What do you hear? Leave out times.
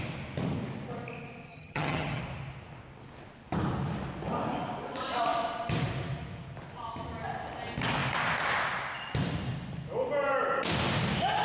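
Volleyball being struck during a rally.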